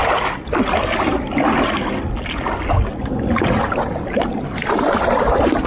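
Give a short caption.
Shallow river water splashing and sloshing around a person's legs as they wade, in irregular surges.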